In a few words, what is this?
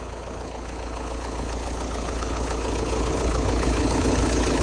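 car engine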